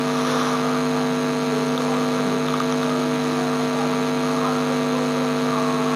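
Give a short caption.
Steady, faint electrical mains hum made of several steady tones.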